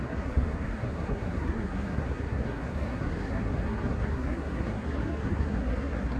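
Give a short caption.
Steady wind noise on the microphone over the flowing stream.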